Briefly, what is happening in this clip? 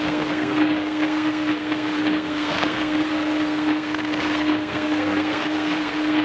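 Shortwave reception on a Tecsun PL-310ET portable receiver: a loud, even static hiss with a steady low whistle held through it, typical of a heterodyne beat from a carrier on a nearby frequency.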